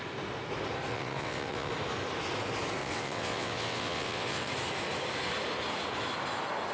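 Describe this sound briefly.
Double-stack container train's well cars rolling past close by, a steady rolling noise of steel wheels on the rails.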